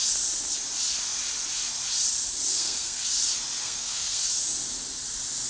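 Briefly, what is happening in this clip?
Airbrush spraying paint: a steady hiss of air and paint at the nozzle that swells and eases in short passes.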